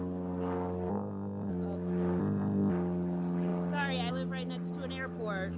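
A loud, steady motor drone holding one low pitch, with a woman's voice over it in the last two seconds.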